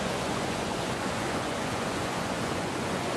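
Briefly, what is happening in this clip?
Swollen, muddy stream rushing over rocks and small cascades.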